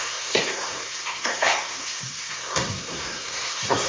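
Chopped onions scraped from a ceramic bowl into hot oil in a frying pan with a wooden spatula, then stirred. It sounds as a run of short knocks and scrapes of the spatula on the bowl and pan over a faint, steady sizzle.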